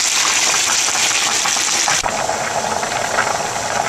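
Ground beef and chopped tomatoes sizzling and crackling in a frying pan on high heat. About two seconds in it cuts to a quieter, steady bubbling of a pot of spaghetti at a rolling boil.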